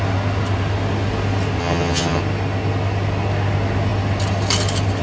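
Electric hair clipper running with a steady buzzing hum, with a few brief clicks about two seconds in and again near the end.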